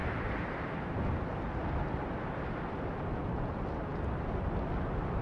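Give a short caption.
Freefall wind rushing over the camera microphone as a BASE jumper leaves the cliff and accelerates.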